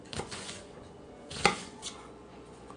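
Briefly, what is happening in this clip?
Kitchen knife chopping onion and bell peppers on an end-grain wooden cutting board: irregular sharp knocks of the blade on the board.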